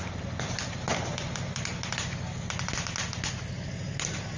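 Scattered blank gunfire from reenactors' small arms: about a dozen sharp cracks at irregular intervals, some loud and some distant, over the low, steady running of a half-track's engine.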